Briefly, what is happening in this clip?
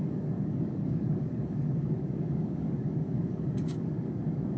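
Steady cabin noise of an Airbus A330-900neo in flight, heard from a window seat: the low, even rush of airflow over the fuselage mixed with the hum of its Rolls-Royce Trent 7000 engines.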